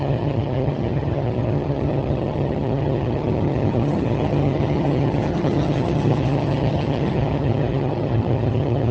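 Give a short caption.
Freight train of VR Transpoint wagons passing on the track overhead.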